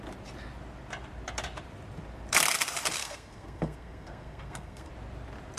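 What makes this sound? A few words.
impact wrench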